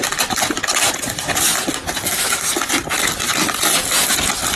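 Brown kraft-paper mailer bag crinkling and crackling as it is handled and pulled open by hand, a dense run of rustles with a couple of louder crackles, about a second in and near the end.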